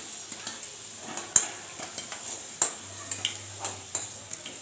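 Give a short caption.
A metal spatula scraping and clacking against a metal kadai and a steel bowl as fried potatoes are lifted out of hot oil, over a soft steady sizzle of the frying oil. The clacks come at irregular intervals.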